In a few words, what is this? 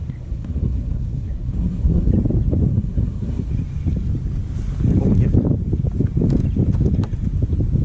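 water splashing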